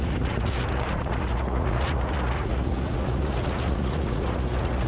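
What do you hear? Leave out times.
Loud, steady wind buffeting the microphone of a moving motorcycle, with the rumble of the ride underneath.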